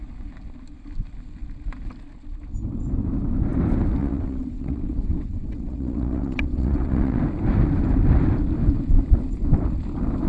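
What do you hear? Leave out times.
Mountain bike rolling fast down a dirt trail, heard from the bike itself.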